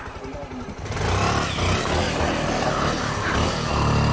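Motorcycle engine ticking over with an even pulse, then running much louder under throttle from about a second in, with rough rumble and noise.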